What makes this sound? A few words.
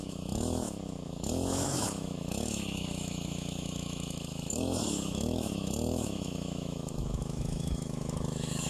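string trimmer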